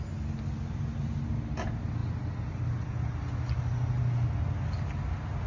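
A steady low engine rumble of a vehicle idling close by, with a faint click about one and a half seconds in.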